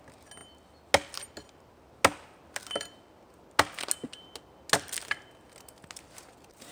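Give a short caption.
Sharp wooden knocks at irregular intervals.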